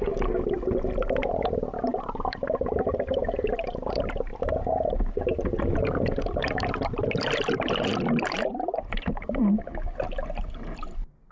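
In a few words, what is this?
water splashing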